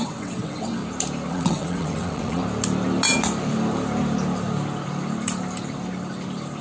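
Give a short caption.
Metal salad utensils clinking irregularly against a large bowl as a salad is tossed, about a dozen sharp clinks.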